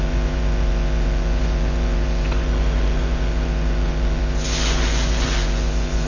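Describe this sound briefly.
Steady electrical mains hum with hiss on an idle recording line.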